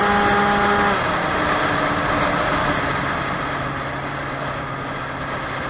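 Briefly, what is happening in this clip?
Two-stroke scooter engine with a Stage6 Racing High End cylinder kit, on a Baotian Falcon 50R, accelerating hard.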